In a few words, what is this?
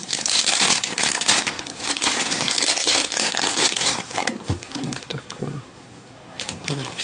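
plastic wrapper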